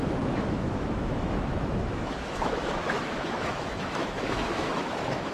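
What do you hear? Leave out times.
Sea water splashing and lapping around a kayak, with wind buffeting the microphone.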